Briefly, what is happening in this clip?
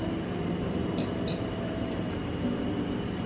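Steady café room noise: a low hum and hiss with a faint steady high whine.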